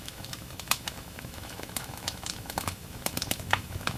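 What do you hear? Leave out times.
Apple Pencil tip tapping and scraping on an iPad Pro's glass screen during sketch strokes: quiet, irregular light clicks and scratchy strokes over a faint low hum.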